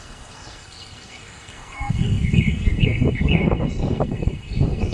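Birds calling in the trees with repeated rising-and-falling high chirps, with a burst of louder, busier chatter about two seconds in. A loud low rumbling noise, such as wind on the microphone, sets in at the same moment and runs on.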